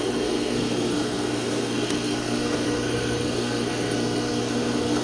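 Steady low hum with an even hiss, unchanging throughout; no stitching is heard.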